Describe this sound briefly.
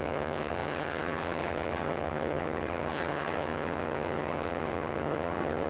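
Passing vehicles' tyres hissing on a rain-soaked road in steady rain.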